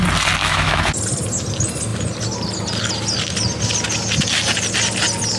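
Wild birds chirping and singing outdoors, many short quick calls one after another. A second of loud rustling noise at the start cuts off abruptly.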